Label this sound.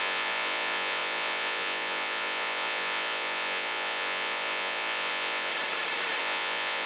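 gas torch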